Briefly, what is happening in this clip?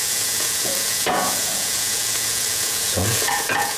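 Chopped onion pieces sizzling in hot oil in a pan, a steady frying hiss.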